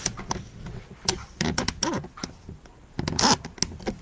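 Handling noise as a handheld camera is moved: scattered clicks, knocks and rustling, with a louder rustle about three seconds in.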